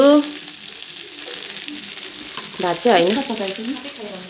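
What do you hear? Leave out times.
Food frying and sizzling in a pan while it is stirred. Over it, in two stretches, comes a louder pitched sound that bends up and down like a voice.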